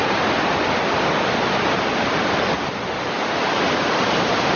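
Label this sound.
rushing noise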